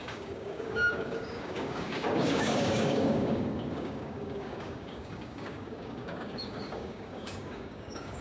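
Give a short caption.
Train cars rolling past with wheels clacking over rail joints and brief high-pitched wheel squeals.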